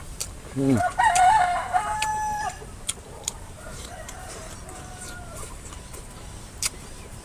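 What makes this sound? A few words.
rooster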